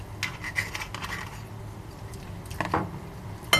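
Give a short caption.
Eating sounds at a table: chewing, with scattered small clicks and scrapes of a fork against a bowl.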